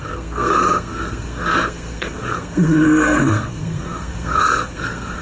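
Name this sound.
human voice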